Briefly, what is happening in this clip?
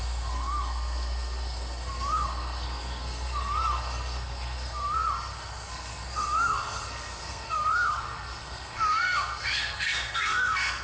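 Female red junglefowl calling.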